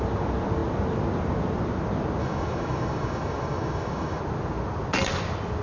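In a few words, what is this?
air rifle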